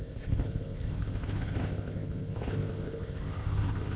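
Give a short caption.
Royal Enfield Classic 350's single-cylinder engine running while the motorcycle is ridden, mixed with wind noise on the microphone.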